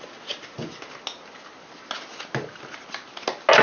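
A tarot deck being handled: faint scattered clicks and soft rustles of the cards, then a short, louder rustle near the end.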